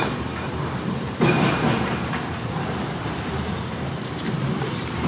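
Hands rustling and scraping loose soil and dry fibrous roots as a plant is pressed down into a plastic pot, over a steady background noise, with two louder bursts of handling at the start and about a second in.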